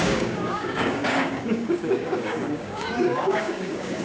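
Indistinct voices of people talking near the pitch, with two short sharp knocks, one at the start and one just over a second later.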